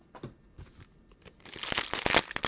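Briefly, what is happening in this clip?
Foil Donruss Optic football card pack wrapper crinkling in four bursts as hands work at tearing it open. It resists because the seam is facing the wrong way.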